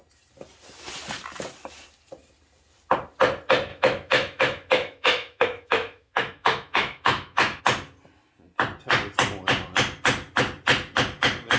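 Hammer blows on a wooden block held against a 1996 Yamaha Big Bear 350's front brake drum, tapping the drum onto the hub over newly adjusted brake shoes. The blows are rapid and even, about three to four a second, in two runs with a short pause between them.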